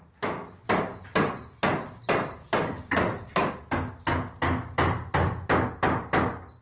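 A hammer striking wood in a steady run of blows, about two or three a second, each with a short ringing decay. The blows stop about six seconds in.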